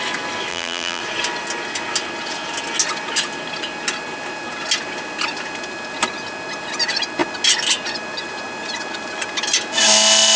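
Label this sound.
crane truck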